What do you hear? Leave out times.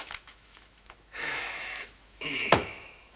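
Paper files and folders being handled at wooden pigeonhole shelves: short rustles of paper and a series of knocks and thuds as files are pulled out and set down.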